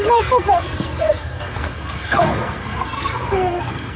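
Young children's high-pitched voices calling and squealing in short cries, most of them in the first second, with a brief rush of noise about halfway through.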